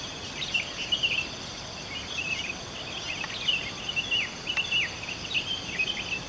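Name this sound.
junglefowl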